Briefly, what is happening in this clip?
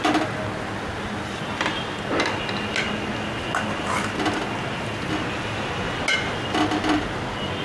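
Metal spatula clanking and scraping against a steel pot and an aluminium kadai as chicken pieces are pushed out of the pot.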